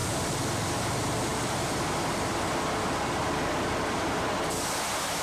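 Steady running noise of a narrow-gauge Darjeeling Himalayan Railway train, its wheels and carriage rumbling, heard from inside the carriage.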